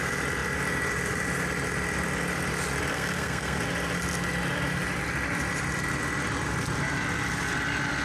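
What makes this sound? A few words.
machinery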